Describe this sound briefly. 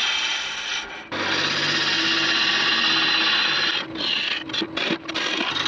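A turning tool cutting a spinning laburnum blank on a Laguna 18/36 lathe: a steady scraping, shearing noise of shavings coming off the wood, over the lathe's faint low hum.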